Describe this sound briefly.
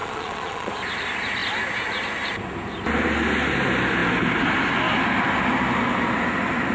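Roadside ambient noise with voices in the background.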